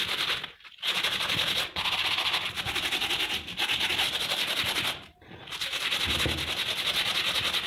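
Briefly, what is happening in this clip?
Sandpaper rubbed by hand over a rusty iron pulley, stripping corrosion.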